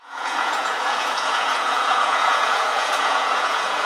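Steady din of ferry-port traffic and engines, fading in over the first half second, with a few faint ticks.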